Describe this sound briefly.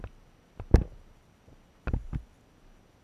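Irregular knocks and clicks, sharp ones mixed with duller thuds, picked up through a waterproof camera housing sitting underwater on a river's gravel bed.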